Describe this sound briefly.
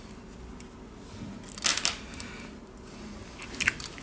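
Small sharp clicks and scrapes of a plastic spudger prying the battery flex connector off its socket on a Xiaomi Redmi 7A motherboard.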